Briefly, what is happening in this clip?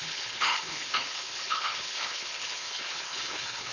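Chicken pieces frying in oil and spice paste in a non-stick pan, with a steady sizzle.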